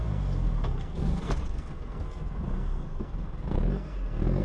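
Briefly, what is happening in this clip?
Land Rover Defender 90's engine working as the vehicle crawls over rough, muddy off-road ground.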